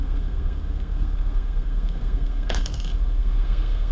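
Steady low hum of room background noise, with a short cluster of sharp clicks about two and a half seconds in.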